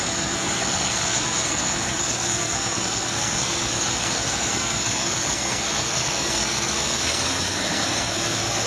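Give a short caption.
Claas Lexion combine harvester driving past at close range: loud, steady engine and machinery noise.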